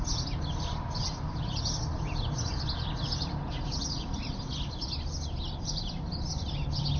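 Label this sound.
birds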